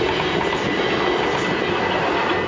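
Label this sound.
level crossing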